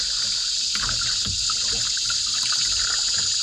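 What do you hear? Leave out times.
Water trickling and splashing off a double-bladed paddle as a cedar-strip canoe is paddled, with irregular low swishes of the strokes. A steady high-pitched insect drone from the riverbank runs underneath.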